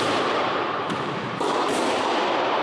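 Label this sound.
squash ball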